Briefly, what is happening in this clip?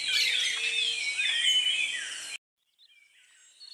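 Birdsong from several birds: bursts of quick chirps and trills over a steady high-pitched background hum.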